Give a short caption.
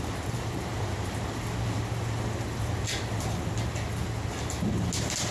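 A dog's claws clicking and scraping a handful of times on a metal picnic table and bench as it climbs down from the tabletop, over a steady hiss of light rain.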